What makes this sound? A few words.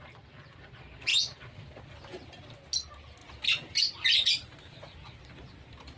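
aviary birds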